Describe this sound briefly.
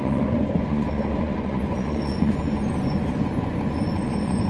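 Interior of a 2011 NABI 40-SFW transit bus heard from the rear seats: its Cummins ISL9 diesel and ZF Ecolife six-speed automatic transmission running, a steady low rumble with a constant mid-pitched whine, the transmission making most of the noise.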